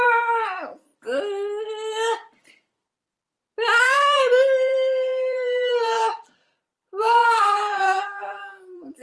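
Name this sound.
woman's voice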